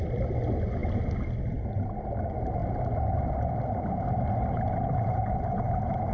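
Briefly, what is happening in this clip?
Underwater ambience recorded by a submerged camera: a steady low drone.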